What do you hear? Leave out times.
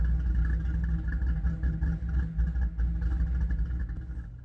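A car engine running steadily.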